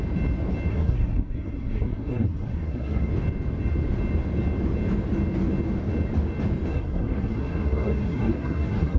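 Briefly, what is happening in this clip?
Freight train of tank cars and covered hoppers rolling past close by.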